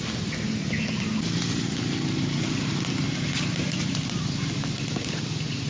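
Open wood fire crackling, with irregular sharp pops over a steady low rumble, as it burns under bamboo tubes of shrimp.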